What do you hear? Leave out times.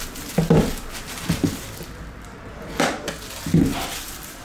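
Clear plastic shrink-wrap being pulled off a cardboard trading-card box, with crinkling and several sharp clicks and knocks.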